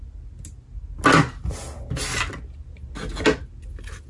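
Washi tape being handled on a tabletop: a sharp snap about a second in, a short papery rustle after it, and a quieter click near the end.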